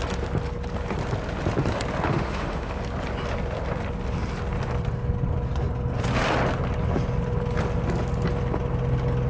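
Crinkling plastic and foil-blanket wrapping, with several sharp crackles in the first two and a half seconds and a brief rushing swell about six and a half seconds in, over the steady hum of an idling forklift engine.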